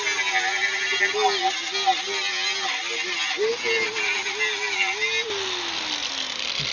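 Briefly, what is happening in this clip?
Corded angle grinder with a twisted wire wheel scouring rust and old paint off a steel wagon frame. The motor's pitch dips and recovers as the wheel is pressed in, over a steady hiss of wire on metal.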